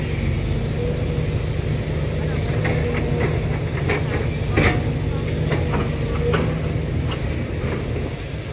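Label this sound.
excavator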